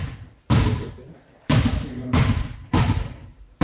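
A volleyball being hit or bounced: about six sharp thuds, irregularly spaced about half a second to a second apart, each trailing off in a short echo.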